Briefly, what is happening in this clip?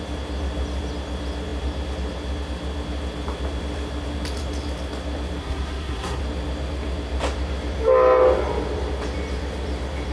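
Amtrak train 30's locomotive horn, approaching.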